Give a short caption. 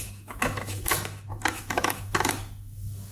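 Small screwdriver turning socket screws into nuts through stacked acrylic panels: irregular short clicks, scrapes and taps of the tool and the acrylic being handled.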